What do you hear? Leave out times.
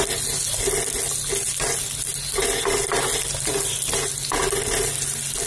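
Cashews and black raisins frying in ghee in a small kadai on a low flame: a steady sizzle, with a spoon stirring and scraping against the pan in frequent short clicks.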